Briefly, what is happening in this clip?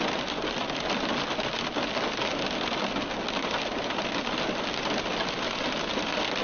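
Steady rain heard from indoors, drops pattering on window glass, with the odd louder single tap.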